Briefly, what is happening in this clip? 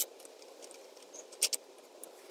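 Metal washers and nuts clinking and clicking as they are handled and fitted onto eye bolts through an aluminium plate.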